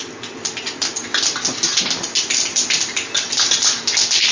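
Mustard seeds and dried red chillies sizzling in hot mustard oil in a steel kadhai. The seeds crackle and pop in quick, irregular clicks that grow denser and louder over the few seconds as the seeds begin to splutter.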